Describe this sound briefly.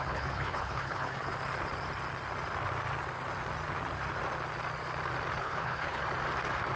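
Motorcycle engine running at a steady cruise, a low hum under a steady rush of wind and road noise as it rides along.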